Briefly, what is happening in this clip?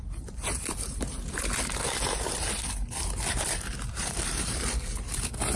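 Plastic shrink-wrap on a CD album being slit with a small craft blade and peeled off, crinkling and tearing irregularly.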